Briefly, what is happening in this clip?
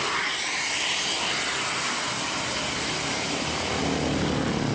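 Heavy traffic noise of a coach bus passing close on a climb, a dense rushing engine-and-road sound.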